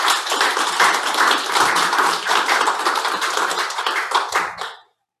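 Audience applause, a dense patter of many hands clapping that dies away about four and a half seconds in. A soft low thump follows near the end.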